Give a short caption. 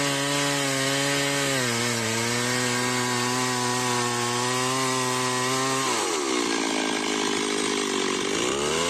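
Chainsaw ripping lengthwise along a squared timber in a freehand milling cut, its engine running steadily at high speed under load.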